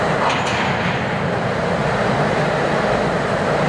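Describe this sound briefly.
Loud, steady machinery drone with a low hum running through it, from ship and crane machinery while a container gantry crane works over the hold.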